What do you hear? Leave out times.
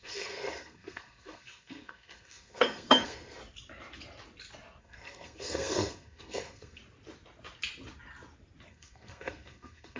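Two people eating ramen noodles with chopsticks: noodles slurped in short pulls, with chewing in between.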